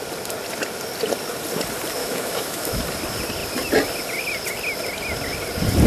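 Lions lapping water at a muddy pool, small wet clicks, over a steady high insect hum with some faint chirping. A brief low rumble about six seconds in is the loudest sound.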